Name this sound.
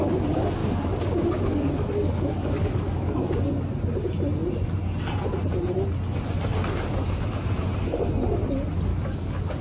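pigeon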